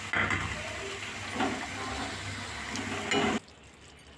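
Maida-dough shakkar pare deep-frying in hot oil: a steady sizzle, with a few clicks of a metal slotted spoon against the pan. It cuts off abruptly about three and a half seconds in.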